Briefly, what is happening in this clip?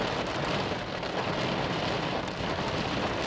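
Heavy rain falling steadily throughout.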